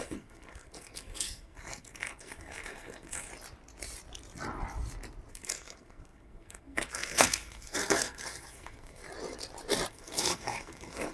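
Scissors snipping along a plastic courier mailer bag, then the plastic crinkling and rustling as the bag is pulled open and a wrapped packet comes out. Faint and irregular, with louder crinkles in the second half.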